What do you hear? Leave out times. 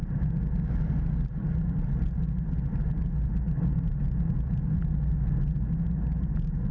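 Steady low wind rumble on the microphone of a bicycle-mounted action camera riding at about 30 km/h.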